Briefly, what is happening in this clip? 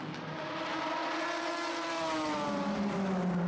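Historic racing cars passing at speed, one after another. Each engine note sweeps down in pitch as the car goes by, with rising revs between passes.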